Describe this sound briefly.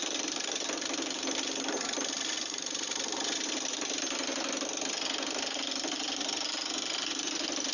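Wood lathe spinning a wooden bowl blank while a hand-held turning tool cuts it: a continuous rough scraping hiss of the tool in the wood.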